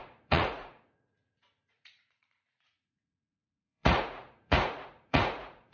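Glock 43X 9mm pistol fired six times in a low-ceilinged basement, each shot ringing off the room: two quick shots, then a pause of about three and a half seconds with a couple of faint clicks while the magazine is swapped, then four more in quick succession.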